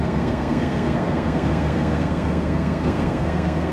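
The Noble M400's twin-turbocharged 3.0-litre Ford Duratec V6 cruising in sixth gear at a little over 3,000 rpm, heard from inside the cabin as a steady low drone.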